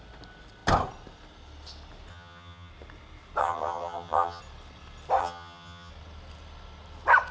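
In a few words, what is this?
dog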